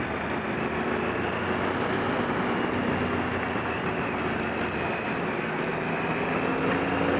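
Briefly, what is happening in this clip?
Motorcycle riding at speed, heard from a camera mounted on the bike.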